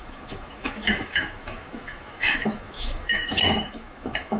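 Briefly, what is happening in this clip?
Knife and fork clinking and scraping on a plate as food is cut, in scattered, irregular clinks.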